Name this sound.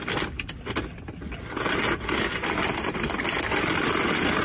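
chip bag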